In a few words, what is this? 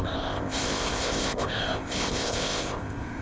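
spray hiss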